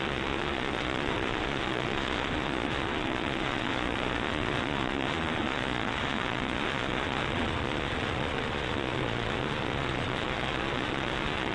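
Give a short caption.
Cabin noise of a Ford Focus driving on a wet road: a loud, steady rush of tyre and road noise mixed with engine hum, heavily overloaded on a dashcam's microphone.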